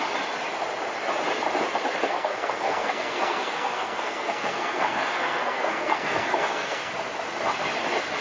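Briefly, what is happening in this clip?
HXD3C electric locomotive passing close by with a long train of passenger coaches.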